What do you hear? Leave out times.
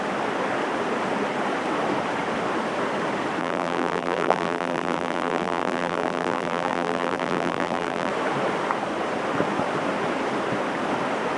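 Stream water flowing steadily, with a few faint clicks over it.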